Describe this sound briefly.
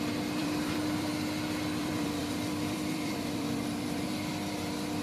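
Versatile RSM 1403 self-propelled forage harvester chopping standing maize under load: its engine and chopping gear run as a loud, steady drone with a strong hum and a faint high whine above it.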